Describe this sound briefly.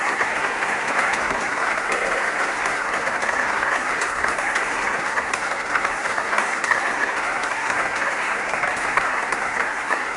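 Audience applause after a short near-silence.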